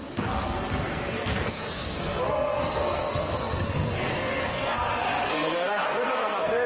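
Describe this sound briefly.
A basketball being dribbled and bouncing on a hardwood gym floor during play, with players' voices and shouts echoing through a large hall.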